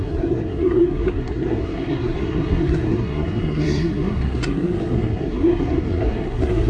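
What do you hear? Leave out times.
Bicycle riding along a road: a steady rushing of wind on the microphone and tyre noise, with a steady hum.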